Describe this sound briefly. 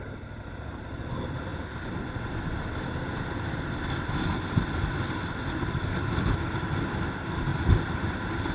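Harley-Davidson FXLRS motorcycle under way: its engine runs beneath wind and road noise rushing past the microphone.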